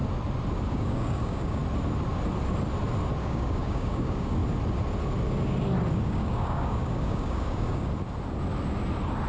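A vehicle driving at highway speed: steady road noise of tyres and engine.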